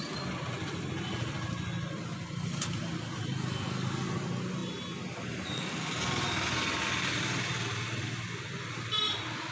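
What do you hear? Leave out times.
Outdoor street ambience with steady road traffic running.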